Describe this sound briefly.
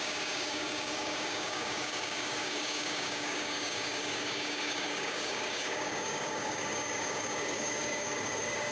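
Boeing 747-400's four turbofan jet engines running at taxi power close by.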